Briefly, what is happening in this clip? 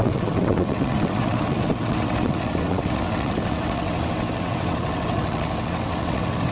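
1990 Laymor 6H road sweeper running, its engine turning over steadily while the rotary broom scrubs the pavement with a constant brushing hiss.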